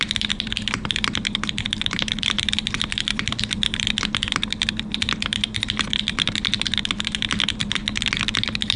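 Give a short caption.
Continuous fast typing on a Palmetto mechanical keyboard with lubed and filmed Gateron CJ linear switches, an aluminium plate and GMK Space Cadet keycaps. The keystrokes come in a dense stream.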